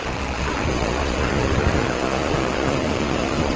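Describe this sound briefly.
Steady rushing of a mountain stream, with low rumbles of wind on the microphone underneath.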